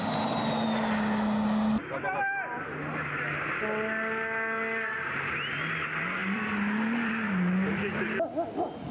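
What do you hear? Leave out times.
Rally car engine revving up and down through gear changes, with tyres sliding and skidding on snowy, icy tarmac as the car corners, heard across several cut shots.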